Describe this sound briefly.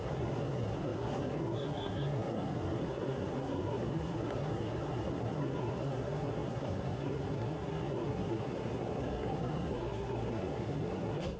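Steady low rumbling background noise.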